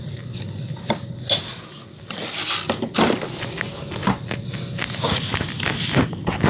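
Handling noises: a string of knocks, clicks and rustles, with a sharp knock about one and a half seconds in and a louder one near the end. No motor is running.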